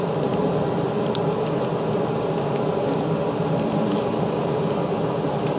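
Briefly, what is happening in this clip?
Steady room hum, with a few faint soft clicks and smacks scattered through from Japanese Chin puppies suckling at their mother's teats.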